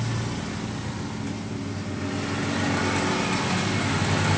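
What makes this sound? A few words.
hydraulic bumper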